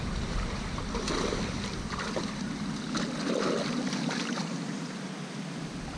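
Wind rumbling on the microphone while a hooked bass is reeled to the bank, splashing at the surface, with the loudest splash about three seconds in.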